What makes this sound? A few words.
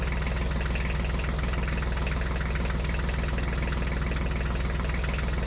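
tractor engine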